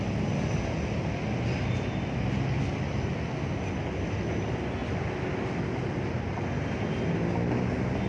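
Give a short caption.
Dense multi-lane city traffic running steadily: a mix of car, jeepney, bus and motorcycle engines with tyre noise, a constant low rumble under a wide hiss.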